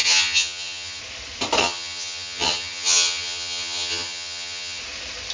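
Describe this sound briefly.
Perforated steel skimmer stirring cooking brinjal pieces in an aluminium kadai, scraping and knocking against the pan in uneven separate strokes.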